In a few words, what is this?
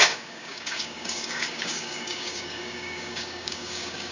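mortar scraping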